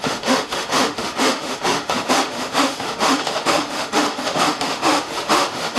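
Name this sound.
handsaw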